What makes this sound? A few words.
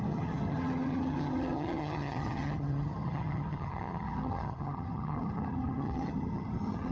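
race car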